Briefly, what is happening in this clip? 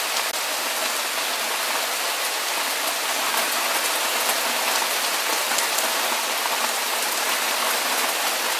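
Steady rain falling: an even hiss, strongest in the high range, with many fine drop ticks.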